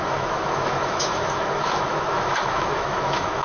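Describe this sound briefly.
Irregular sharp clicks and knocks over a steady background hum.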